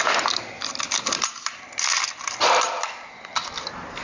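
Nikon 35 mm film SLR being handled and worked: a run of small mechanical clicks from the camera's controls, with louder clacks about two seconds in and again just before three seconds.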